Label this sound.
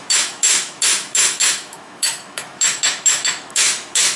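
hammer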